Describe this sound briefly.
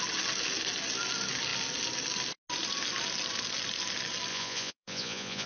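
Food with chopped garlic and dried red chillies sizzling in hot oil in a wok, stirred and scraped with a spatula, with many small clicks. The sizzle cuts off for an instant several times.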